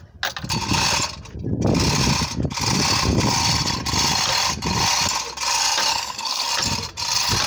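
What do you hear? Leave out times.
Manual chain block hoisting an engine.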